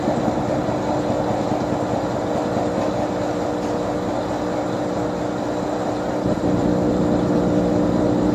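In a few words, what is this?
washing machine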